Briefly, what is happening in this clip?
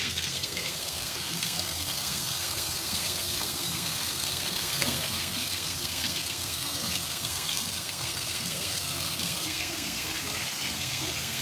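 Batter-coated Nendran banana pieces deep-frying in a wok of hot oil: a steady, loud sizzle of the oil bubbling around them.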